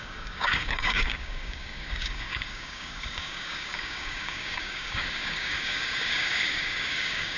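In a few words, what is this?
surf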